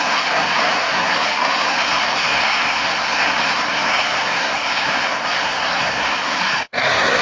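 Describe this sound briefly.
Massey Ferguson MF 1078 tractor, fitted with a new engine, running steadily under load as it pulls a disc harrow through the field.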